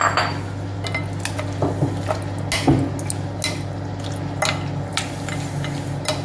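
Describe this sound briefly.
Spoon clinking and scraping against a glass bowl in irregular taps as chicken pieces are stirred into a thick yogurt-spice marinade, over a steady low hum.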